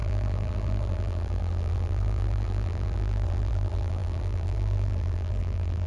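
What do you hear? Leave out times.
Sportfishing boat's engine running steadily underway, a loud, even low drone over a steady hiss of wake and wind.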